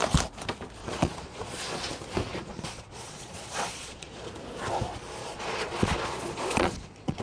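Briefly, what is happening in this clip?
Cardboard shipping box being opened by hand and pulled off its foam packing: flaps and tape rustling, cardboard scraping, with scattered knocks.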